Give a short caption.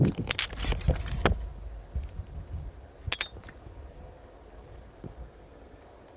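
Metal tools and parts clinking and rattling as they are handled.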